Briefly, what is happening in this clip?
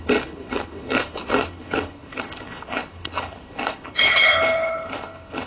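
Close-miked crunching and chewing of a crispy fried rempeyek cracker: a few scattered crunches.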